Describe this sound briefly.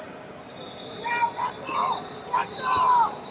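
Shouting voices of coaches and spectators echoing through a large arena hall during a wrestling bout, in short calls that come and go, with a few brief high steady tones like distant whistles.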